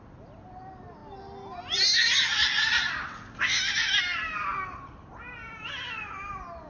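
Two domestic cats fighting: a low yowl rising about half a second in, then two loud bursts of harsh screeching as they grapple, followed by a falling yowl.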